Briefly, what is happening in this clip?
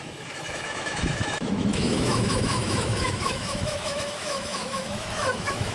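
Electric angle grinder with an abrasive disc running against wood, sanding and shaping a carved wooden vase rim.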